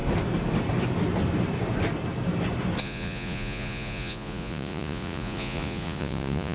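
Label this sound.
steam locomotive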